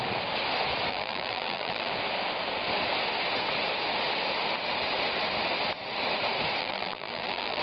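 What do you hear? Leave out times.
Waterfall pouring down a layered rock face and splashing onto rocks and a shallow pool at its base: a steady, even rush of falling water, with two momentary dips in level late on.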